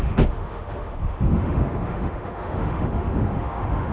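Low wind rumble on a handheld microphone outdoors, with one sharp click about half a second in.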